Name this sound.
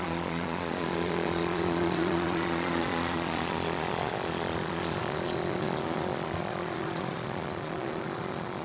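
vehicle engine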